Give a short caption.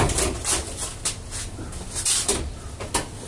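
Several short knocks and clicks of kitchen handling, spaced irregularly.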